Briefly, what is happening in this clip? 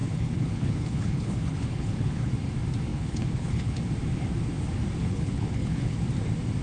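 Cabin noise inside a Boeing 777-300ER on its approach to landing: a steady low rumble with no change in level.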